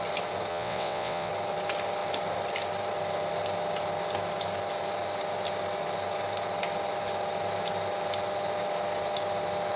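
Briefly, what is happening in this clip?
Chicken pakoda pieces deep-frying in hot oil: a steady bubbling sizzle dotted with fine crackles. A steady low hum runs under it.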